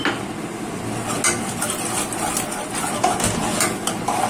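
Metal spoon stirring custard in a metal pot, clinking and scraping against the pot: a quick cluster of sharp clinks near the start, another just before one and a half seconds in, and lighter taps later.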